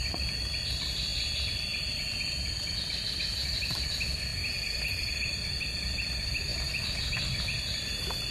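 Night insect chorus: one insect holds a steady, high-pitched trill while another chirps in quick repeated pulses from about one and a half seconds in, over a low background hum.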